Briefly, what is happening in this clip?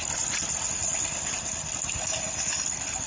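1955 John Deere 60 tractor's two-cylinder engine running steadily as it pulls a grain binder, with small clicks and clatter from the binder's mechanism.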